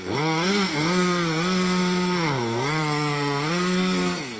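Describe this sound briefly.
Petrol chainsaw cutting through a coconut palm, its two-stroke engine revving up and bogging down again and again under load.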